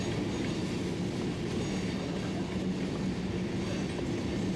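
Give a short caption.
Freight train of covered hopper cars rolling past close by: a steady rumble and clatter of steel wheels on rail, with a thin high wheel squeal in the later part.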